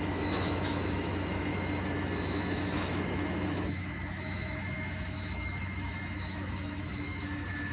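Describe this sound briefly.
Twin-screw plastic sheet extrusion line running: a steady machinery drone with a constant high whine.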